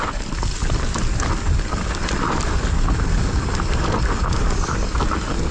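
Mountain bike rolling down a narrow dirt singletrack: wind rumbling on the GoPro's microphone over the rattle of the bike and its tyres on the dirt, with many small clicks and knocks.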